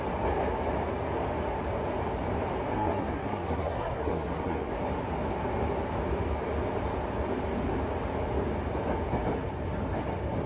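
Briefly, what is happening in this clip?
Steady running noise inside a Yokohama Municipal Subway 3000A-series car with Mitsubishi GTO-VVVF traction: a continuous rumble of wheels and running gear as the train travels through the subway tunnel.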